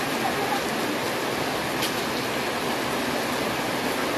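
Steady rushing wind noise on the microphone, with a faint tick about two seconds in; no gunshot.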